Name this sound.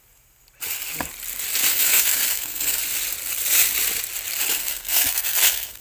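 plastic bag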